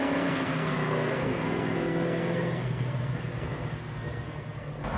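AMC Javelin's engine driving past, its note falling in pitch as it goes by, then holding steady as the car pulls away. The sound changes abruptly near the end.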